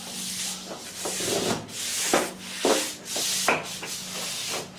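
Small stiff-bristled broom scrubbing wet stamped concrete in repeated strokes, brushing a water-based colour wash into the texture and joints.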